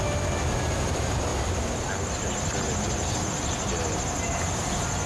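Singing insects trilling steadily on one high pitch, over a low rumble.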